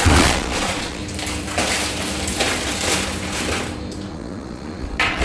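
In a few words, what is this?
boiling soup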